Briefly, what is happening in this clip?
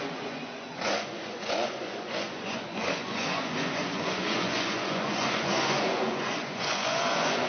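Grave Digger monster truck's supercharged V8 revving hard again and again.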